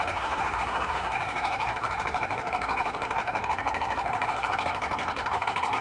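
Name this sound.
outboard motor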